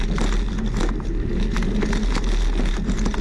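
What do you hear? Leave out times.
Wind buffeting a bike-mounted action camera's microphone as a steady loud low rumble, with many small rattles and knocks from a mountain bike ridden over rough ground.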